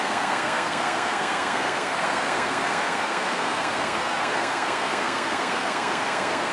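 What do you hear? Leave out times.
Bow Falls on the Bow River: white water pouring over the rock steps. The rushing is loud and steady throughout, with no breaks.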